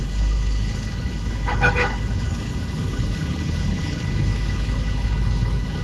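Street traffic running with a steady low rumble, and a vehicle horn giving one short beep about one and a half seconds in.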